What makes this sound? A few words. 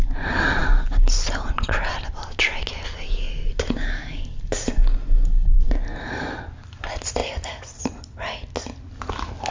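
whispering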